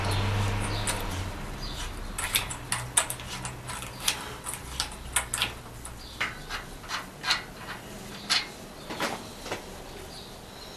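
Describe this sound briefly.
Bicycle bottom-bracket parts and tools being handled.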